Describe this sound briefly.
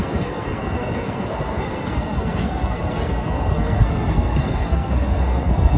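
Amtrak passenger train of Amfleet coaches rolling past, with steady wheel-on-rail noise and rumble as its last cars and rear cab car go by and it moves away.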